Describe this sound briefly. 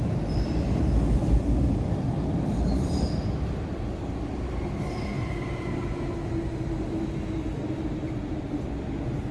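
MTR M-train metro train running into the station along the platform.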